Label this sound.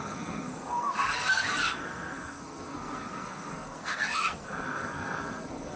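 insects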